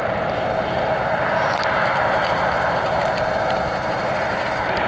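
A distant train crossing a long stone railway viaduct: a steady, even rumble, with two light clicks.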